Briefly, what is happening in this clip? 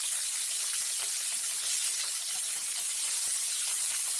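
Cauliflower florets sizzling in hot oil in a kadai.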